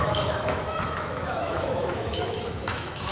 luxembourg, carrérotondes, drumtable
Inside CarréRotondes, a culture location with club and theatre hall, during an open public afternoon for kids and parents. The sound of several drum sticks hitting simultaneously on a wooden table with rubber pads as well as voices by kids and parents in a open reverbing hall.
international city scapes - social ambiences and topographic field recordings
7 November 2011, ~22:00